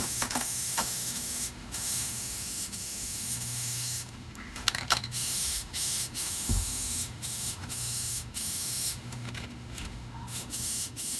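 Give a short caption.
Aerosol can of Gorilla spray adhesive spraying in a series of hissing bursts of varying length, with short gaps between them.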